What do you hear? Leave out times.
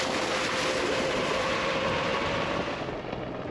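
A vehicle driving on a dirt road.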